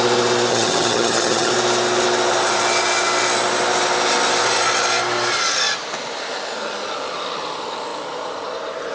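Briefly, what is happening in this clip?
Festool plunge-cut track saw running on its guide rail, cutting a 45-degree miter through a beech butcher block countertop, with a dust extractor drawing through its hose.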